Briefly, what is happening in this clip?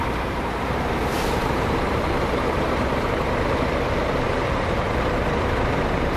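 Diesel engine of a Scania-chassis Marcopolo Paradiso 1800 DD G7 double-decker coach running with a loud, steady rumble.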